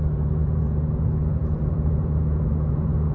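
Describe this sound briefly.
Car engine and tyre noise heard from inside the cabin while driving at steady speed: a low, even engine drone over road rush.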